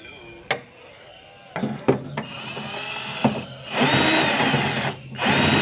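Cordless electric screwdriver backing out the back-cover screws of a CRT television. A few sharp clicks come first, then the motor whirs in short runs and two longer bursts of about a second each, its pitch rising as it spins up and dropping as it stops.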